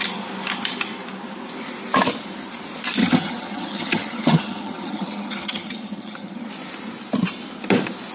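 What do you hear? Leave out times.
Open-end wrench clinking against a threaded bolt as it is turned in short strokes to tension a steel wire.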